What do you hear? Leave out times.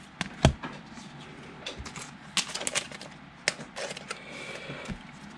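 Trading cards being handled and shuffled through by hand: scattered sharp clicks, taps and light sliding.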